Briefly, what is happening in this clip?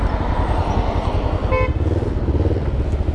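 Motorcycle engine, a Kawasaki ER-5 parallel twin, heard on the ride with wind rushing over the microphone.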